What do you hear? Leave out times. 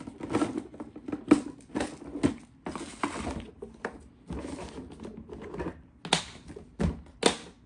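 A clear plastic storage box being handled and its lid pressed shut over a filament spool.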